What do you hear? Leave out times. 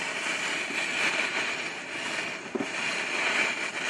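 Steady roar of a gas torch flame used for melting gold.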